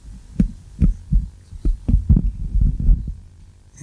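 Microphone handling noise as a hand grips the podium microphone and lifts it out of its stand clip: about a dozen dull low thumps and rumbles over about three seconds.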